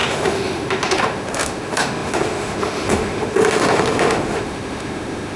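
Kensington tubular cable lock clicking and rattling as it is fitted into a laptop's security slot: a run of small sharp clicks, the loudest a little past the middle, then it goes quiet.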